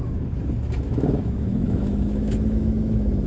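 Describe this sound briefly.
Steady low rumble of a car being driven along a city road: engine and tyre noise.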